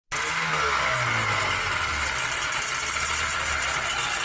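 Boat engine running steadily, starting abruptly after a brief silence.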